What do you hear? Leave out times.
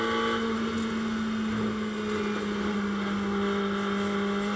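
Ferrari 488 GT3 twin-turbo V8 racing engine heard from inside the cockpit under full throttle.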